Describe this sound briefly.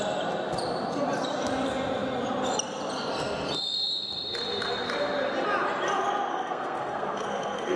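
Handball bouncing and slapping on a sports-hall floor amid players' shouts, echoing in the large hall.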